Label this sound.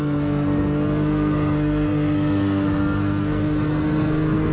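vehicle engine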